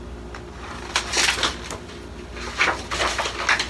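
Paper rustling as the pages of a picture book are handled and turned, in two short clusters of crackles.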